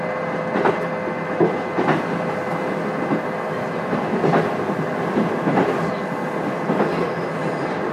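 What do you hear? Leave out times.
Onboard running sound of a KiHa 200 diesel railcar, heard from a seat directly above the engine with the windows closed.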